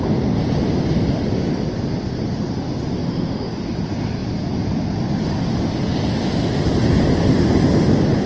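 Ocean surf breaking and washing up a sandy beach, a steady low rush with wind buffeting the microphone. It swells louder and hissier about five and a half to seven and a half seconds in as a wave breaks and washes in.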